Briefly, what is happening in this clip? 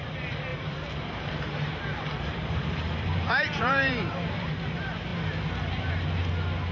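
A drag-race car's engine idling with a steady low rumble.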